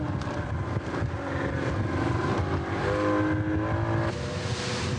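Outboard motor of a combat rubber raiding craft running at speed, its pitch shifting in steps a few times, over wind and rushing water.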